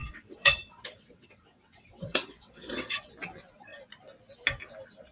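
Metal forks tapping and scraping on dinner plates: a handful of sharp clicks, the loudest about half a second in.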